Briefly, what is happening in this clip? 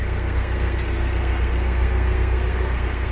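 Narrowboat's diesel engine running steadily at low revs inside a brick canal tunnel, a continuous low hum.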